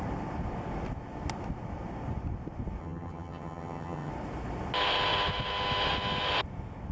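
Wind buffeting the microphone over a low rumble. About five seconds in, a loud steady tone of several pitches sounds for under two seconds, starting and stopping abruptly.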